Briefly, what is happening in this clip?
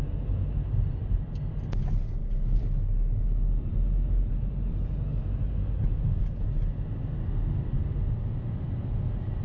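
Steady low rumble of a car's engine and tyres heard from inside the cabin while driving at low speed.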